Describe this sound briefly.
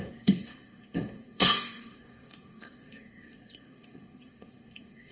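Table-side eating noises: several knocks and clinks as a plastic water bottle is set down and a fork works on a plate of scrambled eggs with cheese.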